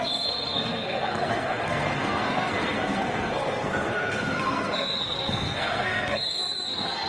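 Indoor basketball game sounds in a large, echoing gym: players and spectators calling out and talking over one another, and a basketball bouncing on the hardwood court. Steady high-pitched squeals come in briefly near the start and again for the last few seconds.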